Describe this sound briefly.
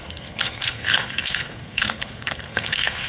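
Light clicks and rattles of die-cast toy cars being handled and fitted into plastic Hot Wheels track launchers.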